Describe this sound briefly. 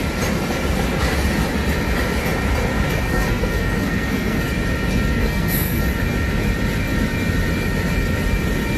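Freight train cars rolling steadily past: a continuous rumble of wheels on rail, with a steady high-pitched ringing tone over it.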